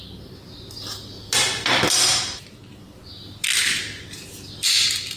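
Hand tools being handled on a wooden tabletop: a clear plastic ruler and a utility knife knocked and slid on the table, four sharp clacks each trailing off over about half a second, two close together about one and a half seconds in and the others about three and a half and four and a half seconds in.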